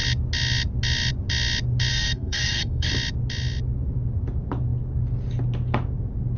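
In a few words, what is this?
phone alarm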